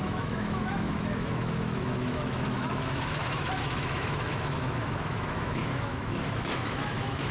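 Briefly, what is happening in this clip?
Dirt bike engines idling steadily, with people's voices mixed in.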